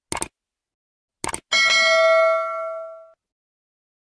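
A few short clicks, then a single bell-like metallic ding that rings on with several overtones and fades out over about a second and a half.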